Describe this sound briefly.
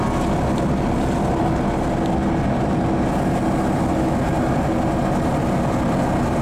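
Cabin of a 2008 Solaris Urbino 12 city bus under way: its DAF PR183S3 9.2-litre inline-six diesel and drivetrain running with a steady low hum, a few tones in it drifting slowly in pitch.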